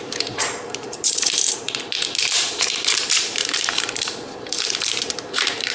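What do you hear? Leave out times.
Thin clear plastic packaging bags crinkling and crackling as they are handled and pulled open, in many quick runs, with a few knocks among them.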